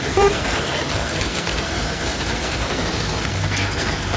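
HO-scale slot cars running laps on a plastic track: a steady whir of small motors and wheels. A short low hooting tone sounds about half a second in.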